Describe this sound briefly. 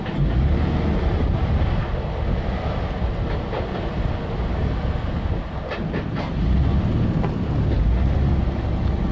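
A 4x4 vehicle on the move: a low, uneven rumble with wind buffeting the microphone and scattered short knocks and rattles.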